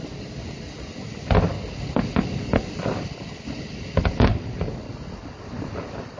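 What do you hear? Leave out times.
Aerial fireworks shells bursting in an irregular series of sharp bangs, some coming in quick clusters of several reports.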